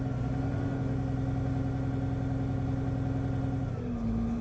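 Challenger MT600-series tractor's diesel engine running steadily at light load, heard from inside the cab. A deeper hum underneath sets in at the start and eases off about four seconds in.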